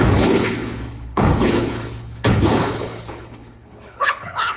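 Three sledgehammer blows against a plastered brick partition wall, each a sharp crack with a ring that dies away over about a second.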